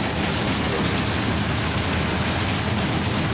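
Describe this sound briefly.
Hail and rain beating on a bus's roof and windows, a dense, steady hiss over the low hum of the bus running.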